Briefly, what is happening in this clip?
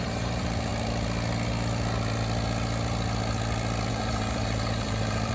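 Small vintage Case tractor's engine running steadily under load as it pulls a tractor-pull sled, its pitch holding nearly constant.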